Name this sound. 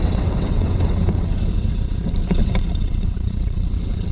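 motorcycle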